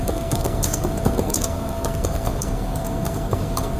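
Typing on a computer keyboard: irregular key clicks, over a faint steady hum.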